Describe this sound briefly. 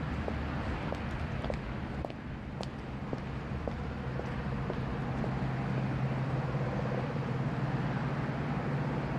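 Outdoor ambience with a steady low hum, like distant traffic or an engine.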